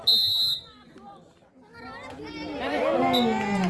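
Referee's whistle: one short, loud, high blast about half a second long, a fraction of a second in, stopping play. Voices of players and onlookers calling out follow from about halfway through.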